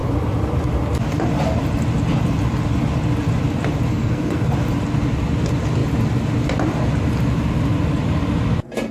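Creamy sauce simmering in a frying pan as a spatula stirs it: a steady bubbling hiss with a low hum under it, and a few light clicks of the spatula against the pan. The cooking sound falls away sharply about eight and a half seconds in.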